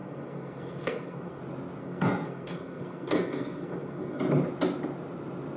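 Metal parts knocking and clinking as they are handled at a bench vise: five or six short, sharp knocks spread over a few seconds, the loudest about one and a half seconds in, over a steady background hum.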